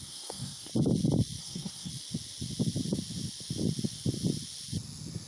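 Mojave rattlesnake (Crotalus scutulatus) rattling its tail in a steady high buzz, a defensive warning given at close range instead of striking. The buzz eases slightly near the end, and a few louder low bumps come about half a second in.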